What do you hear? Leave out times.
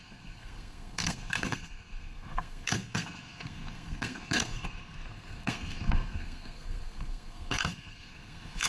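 Fireworks heard up close from the firing line.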